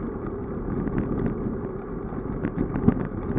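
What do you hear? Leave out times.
Bicycle rolling along a rough, patched asphalt lane.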